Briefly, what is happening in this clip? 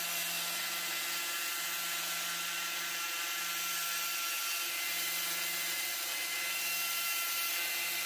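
Battery-powered Husqvarna chainsaw running and cutting into a wood block, a steady electric motor sound with the chain biting the wood.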